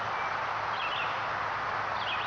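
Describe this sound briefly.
Woodland background.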